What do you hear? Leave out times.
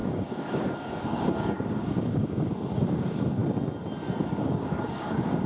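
Aero L-39 Albatros jet trainers' turbofan engines running on the ground at low taxi power: a steady loud rush with a faint high turbine whine that wavers in pitch.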